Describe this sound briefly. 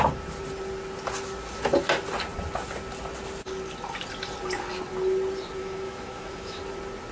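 Fluid being poured from a plastic jug into a motorcycle, after a few sharp knocks and clicks of the containers being handled.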